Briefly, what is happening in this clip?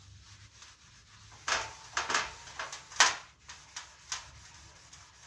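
Steel wool (Bombril) pad scouring grease off a metal gas stovetop, rubbing in circles.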